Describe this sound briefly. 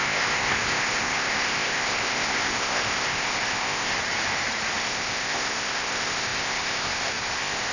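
Heavy tropical downpour: a steady, loud hiss of rain pouring through a tree's leaves and onto the roofs around.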